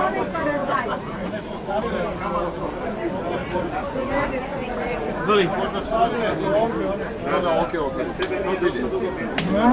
Đeram, Belgrade, Serbia - Deram Pijaca
A Soundwalk through Đeram Market in Belgrade
30 August 2013, 10:24